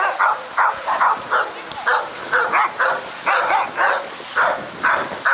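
A dog barking repeatedly, about two barks a second, in a steady run that stops near the end.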